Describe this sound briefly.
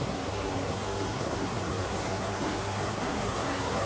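Ocean surf breaking and washing in: a continuous rushing roar of waves that gently swells and eases, with a steady low hum underneath.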